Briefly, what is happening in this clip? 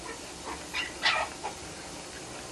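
Five-week-old English bulldog puppies making a few short vocal sounds as they move about.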